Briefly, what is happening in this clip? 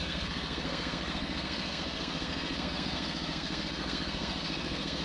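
Stationary diesel engine running steadily, belt-driving a large circular saw blade that is ripping lengthwise through a hard coconut-wood log.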